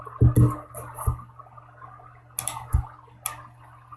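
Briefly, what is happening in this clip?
Irregular clicks of a computer mouse and keyboard.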